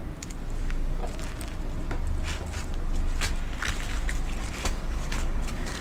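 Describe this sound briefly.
Hands pulling apart and handling flaky layered msemen flatbread: faint soft crackling and tearing of the crisp layers.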